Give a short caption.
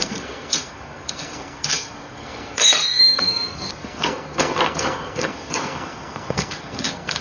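Scattered sharp clicks and knocks of a metal wrench and wooden parts handled on a homemade drill-powered mini lathe.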